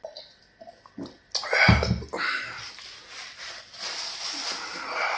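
A few faint mouth clicks, then a short loud rush of breath-like noise about one and a half seconds in. After it comes softer rustling and breathing as a paper tissue is wiped over the face, nose and mouth.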